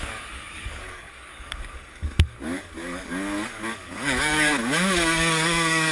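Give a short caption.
Suzuki RM144 two-stroke motocross bike engine being ridden hard, revving up and down over and over as the rider works the throttle and gears.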